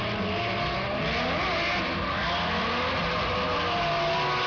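Drift car engine revving hard, its pitch rising and falling as the car slides through the corner, with tyres squealing over it. Loud throughout.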